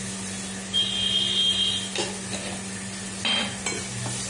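Spatula stirring frying eggplant slices in a nonstick pan: a high squeaky scrape for about a second, then two knocks of the spatula against the pan, the second, about three and a half seconds in, the loudest.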